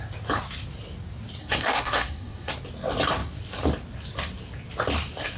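A hand squeezing and kneading soft, watery slime in a plastic bowl: faint, irregular wet squelches about once a second. Activator is being worked in to turn the soft, gel-like slime firm.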